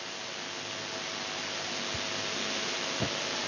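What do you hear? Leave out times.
Steady hiss that grows gradually louder, with a faint steady hum and two faint clicks.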